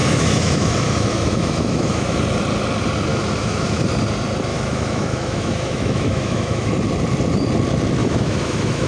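Motorcycle riding at a steady cruise: the engine runs evenly under a continuous rush of wind on the microphone.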